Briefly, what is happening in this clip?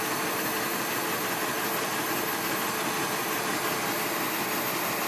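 Model gas turbine running at speed: a loud, steady jet roar with a high-pitched whine on top.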